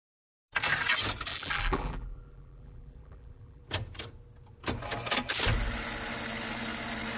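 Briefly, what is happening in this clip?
Vinyl record surface noise: a cluster of sharp clicks and pops.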